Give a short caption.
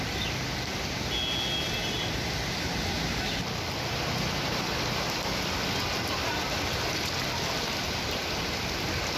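Steady rush of rain, floodwater and traffic driving through water on a flooded road, with short vehicle horn honks several times.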